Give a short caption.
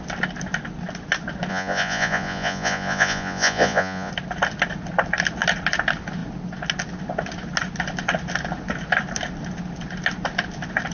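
Underwater ambience at a rocky seabed: irregular sharp clicks and crackles, a few much louder than the rest, over a faint steady low hum.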